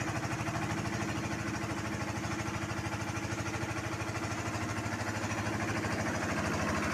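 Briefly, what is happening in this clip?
Concrete mixer machine's engine running steadily at an even speed.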